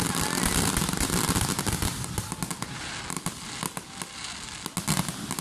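Aerial fireworks display: a dense barrage of bangs and crackling for about two seconds, thinning out to scattered pops, with a short cluster of bangs near the end.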